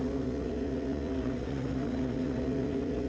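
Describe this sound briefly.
Triumph Street Triple RS's three-cylinder engine pulling hard.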